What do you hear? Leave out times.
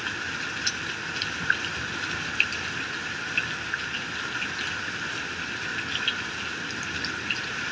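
Heavy rain falling and pouring off a roof, a steady hiss with frequent sharp drop hits scattered through it.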